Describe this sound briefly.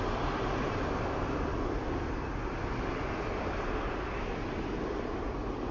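Airbus A321 jet engines spooling up.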